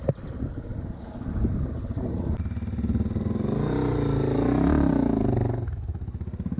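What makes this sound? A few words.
motorcycle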